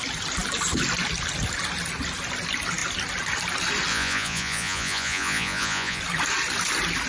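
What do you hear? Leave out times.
Running water of a shallow creek, with repeated short bursts of splashing as a radio-controlled crawler truck's tyres churn through it.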